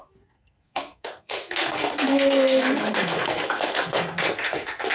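Audience clapping: a couple of lone claps about a second in, then steady applause from many hands.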